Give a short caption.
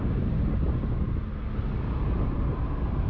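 Wind buffeting the microphone: a steady low rumble.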